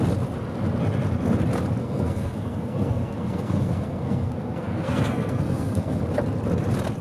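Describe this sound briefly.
Steady road and wind noise heard inside the cabin of a car driving along a paved highway.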